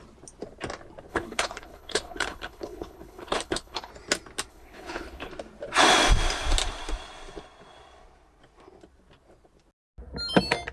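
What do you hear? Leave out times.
Hands working small parts and wiring behind a van's dashboard while fitting a USB charger socket and threading on its ring: a run of small clicks, taps and rattles close to the microphone.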